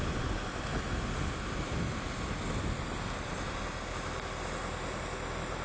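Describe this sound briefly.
A fire hose nozzle throwing a high-pressure jet of water, a loud steady rushing spray with a steady machine hum beneath it, swelling slightly now and then.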